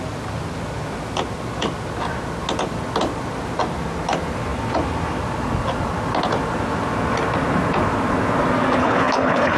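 Small metal hardware clicking and clinking: washers and a nut being fitted onto a carriage bolt at a battery terminal clamp and turned with a small wrench, about a dozen sharp, irregular clicks. A steady rushing noise grows louder near the end.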